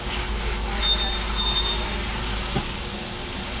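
A cloth rag rubbing over a plastic dashboard, a soft steady hiss over a low background hum. A faint high tone sounds for about a second near the middle.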